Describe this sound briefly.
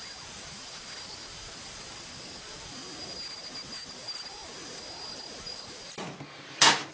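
Dremel flex-shaft rotary tool with a metal burr running steadily, a high whine over a hiss, as it roughs out a small carving in pine.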